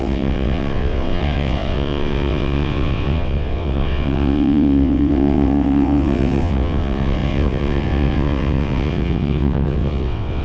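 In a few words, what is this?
dirt bike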